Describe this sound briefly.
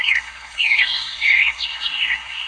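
Songbirds calling.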